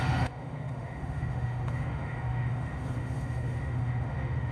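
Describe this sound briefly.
Bilevel commuter train coaches rolling past on curving track, the wheels squealing with two steady high tones over a low rumble.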